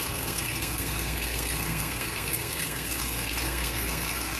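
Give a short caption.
Steady, even hiss with a low hum beneath it, unchanging throughout and with no distinct knocks or clicks.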